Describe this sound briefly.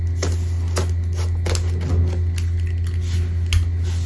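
Handling and opening a cardboard headphone box: rustling, tearing of the seal sticker and scattered small clicks and taps as the lid is pulled open, over a steady low hum.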